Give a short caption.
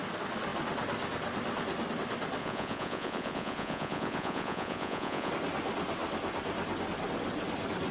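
Logging helicopter flying overhead with a load on a long line, its rotors beating steadily.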